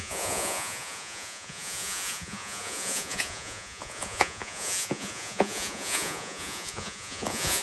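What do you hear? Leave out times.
Handling noises.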